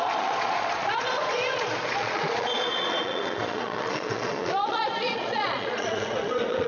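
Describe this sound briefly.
A handball bouncing on a wooden sports-hall floor during play, repeated knocks throughout, mixed with the voices of players and people on the sideline.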